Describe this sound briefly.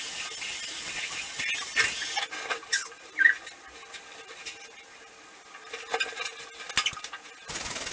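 A bathroom tap runs into the sink while she splashes water onto her face and rubs off a dried clay face mask.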